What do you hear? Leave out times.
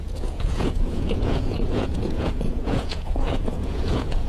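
A person biting and chewing a frozen cake made with ice, giving a run of crisp icy crunches.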